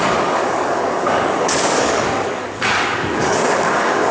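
Skateboard wheels rolling over a concrete floor, with a few knocks of the board; the loudest comes about two seconds in.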